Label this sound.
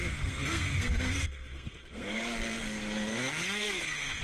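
dirt bike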